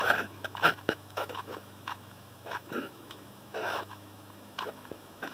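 Mostly near silence, broken by faint, scattered small clicks and scratches as a hot glue gun lays beads of glue onto a foam-board piece.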